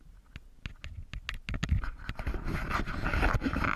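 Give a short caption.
Dog sled runners sliding over snow on a moving sled, with knocks of the sled frame and rustling of the sled bag close to the microphone.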